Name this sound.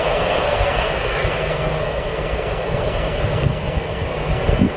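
jet aircraft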